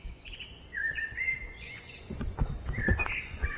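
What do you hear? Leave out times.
Small birds chirping and twittering in quick, repeated short calls that sweep in pitch, faint.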